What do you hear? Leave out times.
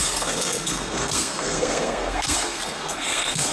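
Tent pole sections being joined: about half a dozen sharp metallic clicks and clinks at irregular intervals.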